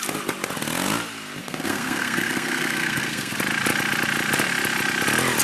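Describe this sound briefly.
Trial motorcycle engine revved in repeated sharp blips and dropping back between them as the bike is ridden up onto a small log, with knocks from the wheels striking the wood. The rear tyre is slipping on the log.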